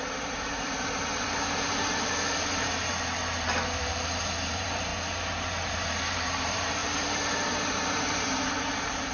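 JCB crawler excavator's diesel engine running steadily under load as the machine digs and swings, a constant low hum with its hydraulics, and one faint knock about three and a half seconds in.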